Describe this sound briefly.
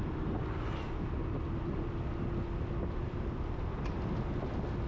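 Wind buffeting a moving action-camera microphone over road and traffic noise.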